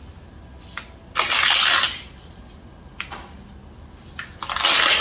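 Two short bursts of dry rustling, about a second in and again near the end, with a few light clicks between: sesame seeds being shaken from a container onto a raw steak.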